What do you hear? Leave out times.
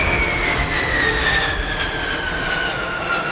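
Boeing B-52H Stratofortress's eight Pratt & Whitney TF33 turbofan engines heard in a low pass overhead: loud, steady jet noise with a high whine that slides steadily down in pitch as the bomber goes by.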